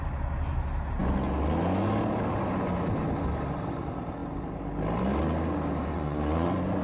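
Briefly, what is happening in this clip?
Diesel engine of a cabover semi truck running with a low rumble.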